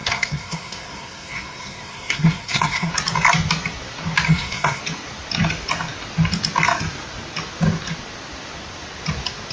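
Computer keyboard and mouse clicking as someone works at a computer: irregular keystrokes and clicks in short clusters with brief pauses between.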